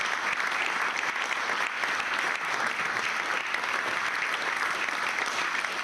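Audience applauding: dense, steady hand-clapping that cuts off suddenly near the end.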